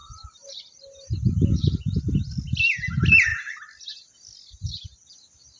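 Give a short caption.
Small birds chirping: faint high chirps repeat all through.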